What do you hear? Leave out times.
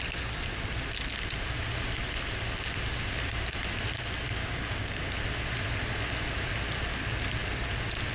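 Blizzard wind buffeting the microphone in a steady low rumble, with scattered irregular ticks and patters of wind-driven snow striking the camera.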